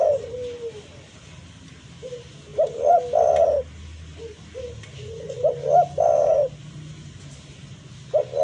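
Spotted dove cooing: four phrases about three seconds apart, each a few quick short notes ending in a longer, louder coo.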